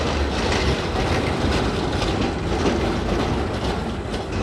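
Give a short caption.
Škoda 15T low-floor trams running on city street track, wheels clattering over rail joints and points with a steady rumble.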